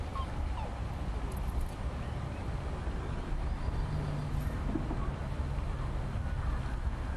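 Steady low rumble of road traffic, with a single engine hum standing out for about a second partway through.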